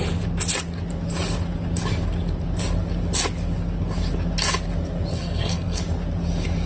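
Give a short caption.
Wet mouth sounds of eating a whole marinated octopus: slurping and sucking the tentacles, with sharp wet clicks and smacks at irregular intervals over a steady low hum.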